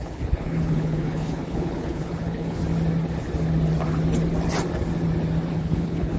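Diesel truck engine idling with a steady low hum. Two light clicks just after halfway.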